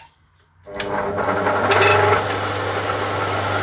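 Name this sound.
wood lathe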